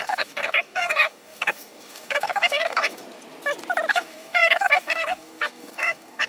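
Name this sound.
bird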